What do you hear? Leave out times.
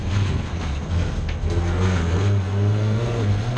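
Folkrace car's engine heard from inside the stripped cabin, driven hard: its pitch climbs under acceleration and drops back again and again through gear changes and corners, with frequent knocks and rattles through the body.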